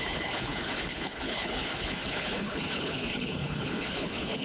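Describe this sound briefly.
South Western Railway Class 707 Desiro City electric multiple units running on the tracks.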